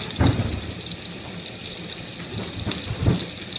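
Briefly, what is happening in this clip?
Beyond Burger patties frying in oil in a pan: a steady sizzle with a few sharp pops and clicks scattered through it.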